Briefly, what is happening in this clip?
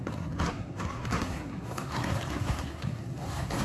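Plastic zip-top storage bag full of seasoned oyster crackers crinkling and rustling in irregular bursts as it is handled and opened.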